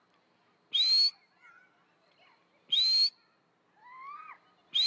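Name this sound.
whistle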